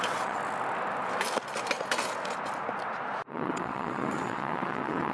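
BMX bike rolling on a concrete skatepark surface: a steady hiss of tyre noise with scattered clicks and knocks, broken by a brief gap a little past halfway.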